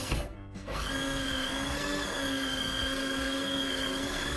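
Small corded electric drill with a tank-cutter bit boring a hole through the wall of a plastic water tank. The motor changes speed, cuts out about half a second in, then restarts and runs at a steady pitch.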